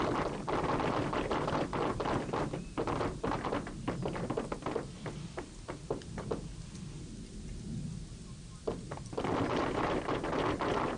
MXHX+JM Montcel, France - Avalanche
Départ des pistes de ski de fond de Crolles sur le plateau du Revard, suspens près d'un toit, la neige glisse lentement, tombera, tombera pas? puis baouf!